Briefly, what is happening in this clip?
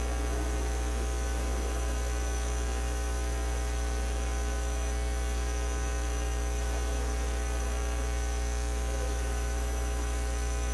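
Steady electrical mains hum with a ladder of harmonics, unchanging in level throughout.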